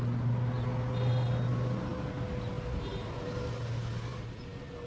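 An engine running steadily with a low hum, growing quieter about two seconds in and again near the end.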